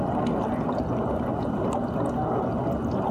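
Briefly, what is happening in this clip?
GE dishwasher running its wash cycle: a steady, muffled rush of water spraying and sloshing inside the tub.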